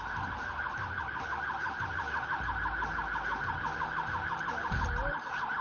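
Police siren in a fast yelp: a rapid rising sweep repeating several times a second, held at a steady level.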